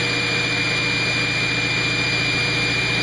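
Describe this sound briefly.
Table saw and its dust collection running steadily between crosscuts, the blade spinning free: a steady hum with a high whine over a rushing noise.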